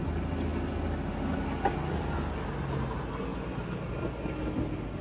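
Diesel multiple-unit train rolling past at close range: a steady low engine drone with a single sharp click about two seconds in.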